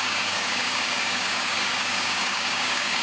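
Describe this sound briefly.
Milling machine spindle running steadily at constant speed while a small drill bores half way into a part held in the vise.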